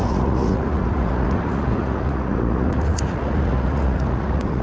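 Steady low rumbling noise of traffic on the road bridge overhead, with a couple of faint clicks.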